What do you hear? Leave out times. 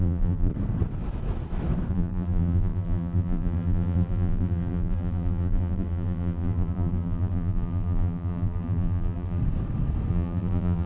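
Kawasaki Z900 ridden at highway speed: a steady rush of wind on the microphone over the inline-four engine running, its pitch drifting slightly up and down.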